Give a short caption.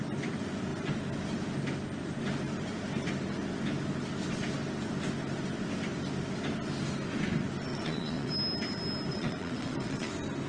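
RTS transit bus engine idling steadily, heard from inside the passenger cabin.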